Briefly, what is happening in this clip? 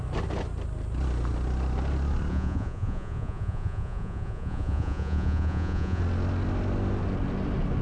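Honda CT125 Hunter Cub's 125 cc single-cylinder four-stroke engine and exhaust while riding. The engine pitch falls and rises again several times as the bike slows and picks up speed or changes gear.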